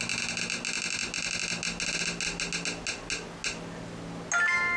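Spin-the-wheel randomizer app on a smartphone, played through the phone's speaker: rapid clicking ticks that slow down as the wheel coasts to a stop, then about a second later a short chime of several held tones as it lands on its pick.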